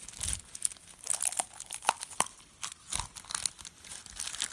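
Clear plastic shrink wrap crinkling and tearing as it is peeled off a plastic toy capsule egg, with irregular sharp crackles and clicks from the wrap and the hard plastic shell as the egg is opened.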